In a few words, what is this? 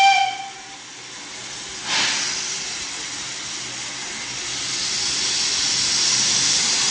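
steam locomotive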